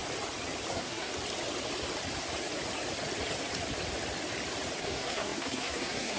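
Mountain stream water rushing steadily over rocks.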